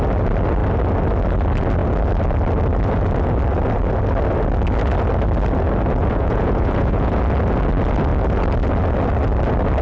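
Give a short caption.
Loud, steady wind rush buffeting the microphone of a bike-mounted camera while riding at race speed in a group of road cyclists.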